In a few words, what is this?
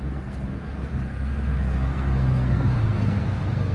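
vehicle engine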